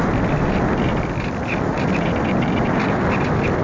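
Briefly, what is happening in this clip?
Loud wind rush from airflow over the microphone of a camera riding on a light model thermal glider in flight, swelling and easing with the blustery air; no motor is heard.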